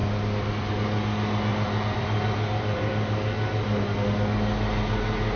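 An engine running steadily at one constant low pitch, a continuous hum with overtones.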